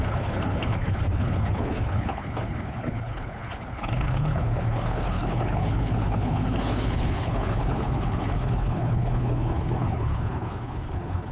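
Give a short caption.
An engine running steadily with a low hum, scattered clicks and knocks over it.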